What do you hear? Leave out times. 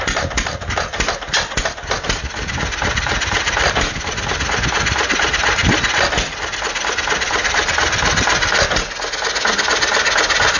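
1925 John Deere Type E hit-and-miss stationary gas engine starting and running.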